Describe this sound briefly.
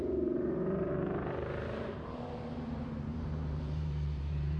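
Road traffic: engines of passing vehicles, their notes rising and falling as they go by, over a steady low rumble.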